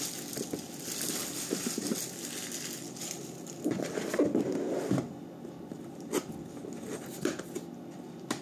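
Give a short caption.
A computer power supply's cardboard box being handled and opened, its packaging rustling and crinkling, with scattered knocks and taps of the box against the table.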